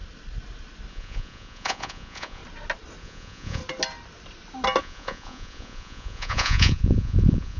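Scattered light clicks and knocks, some with a short ringing tone, over a low rumble that grows louder near the end.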